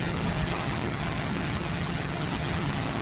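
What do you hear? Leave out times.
Whitewater rapids rushing steadily over a standing wave, with wind buffeting the microphone.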